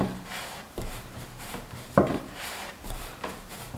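Wooden rolling pin rolling dough out on a floured wooden board: repeated back-and-forth rolling strokes with several sharp wooden knocks, the loudest a little past two seconds in.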